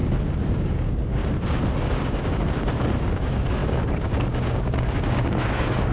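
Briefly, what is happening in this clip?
Sport motorcycle's engine running steadily while riding, under heavy wind noise on the microphone.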